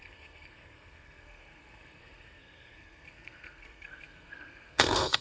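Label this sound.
air rifle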